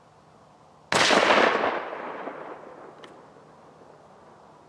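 A single hunting rifle shot about a second in, sudden and loud, its report trailing off for about a second and a half.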